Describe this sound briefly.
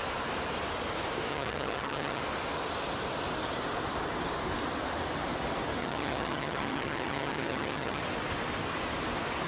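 Mountain stream rushing over rocks and small cascades.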